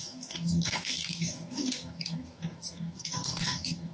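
Paper bag crinkling and rustling in the hand as cornstarch is shaken out of it into a cup: a run of short, irregular crackles.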